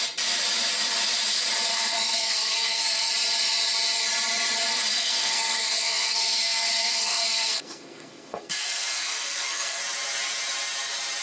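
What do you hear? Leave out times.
Compressed-air cavity-wax spray gun hissing steadily as it sprays Fluid Film into a scooter frame's tubes.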